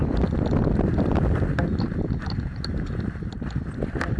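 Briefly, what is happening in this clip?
Mountain bike clattering down a rough, rocky singletrack: a dense, irregular run of knocks and rattles from the tyres, chain and frame over stones and dry leaves, with a heavy rumble from the shaking camera mount.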